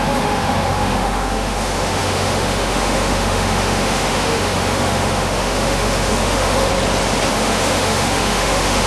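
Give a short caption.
Tour boat's engine running steadily with a low drone, over the hiss of water washing past the hull.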